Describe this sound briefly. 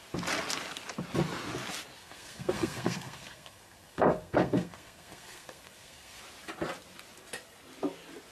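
Metal buckets and a large metal pot knocking and scraping against each other and the wooden boards they stand on, with the rustle of ground wheat being handled.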